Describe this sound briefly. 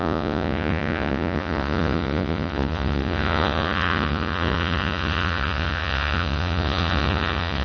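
Fendt 930 Vario tractor's six-cylinder diesel engine running steadily under heavy load as it pulls a multi-furrow reversible plough through heavy soil, its sound swelling at times.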